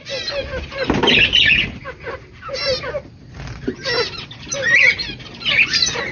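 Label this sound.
lovebird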